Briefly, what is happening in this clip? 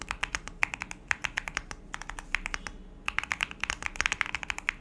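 Fast, continuous typing on an Akko ACR 68 Pro mechanical keyboard, its clear acrylic case fitted with WS Heavy Tactile switches: a dense stream of key clacks, broken by a few brief pauses.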